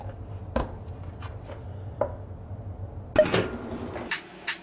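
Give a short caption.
Scattered clinks and knocks of a stainless-steel lunch box and a small lidded container being handled and set down on a cutting board.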